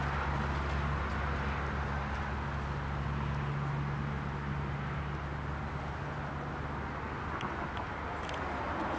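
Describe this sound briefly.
Honda Goldwing GL1500's flat-six engine idling steadily.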